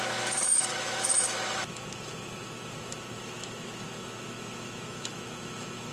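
A 13-inch metal lathe running while a cutting tool trims the end of a chrome-moly tube, with a steady motor and gear hum and a high whine from the cut that comes and goes. About one and a half seconds in it drops suddenly to a quieter steady hum, with a few faint metallic clicks as the tube is handled in the chuck jaws.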